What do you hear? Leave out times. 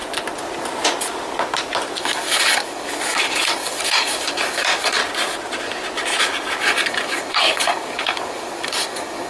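A square of TANT origami paper being folded and creased by hand: irregular crisp rustles, rubs and sharp clicks as fingers press and run along the folds, with a few louder snaps.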